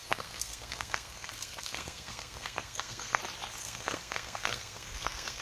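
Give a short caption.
Rain falling steadily, a continuous hiss sprinkled with many sharp drop sounds, with footsteps on wet ground in the first part.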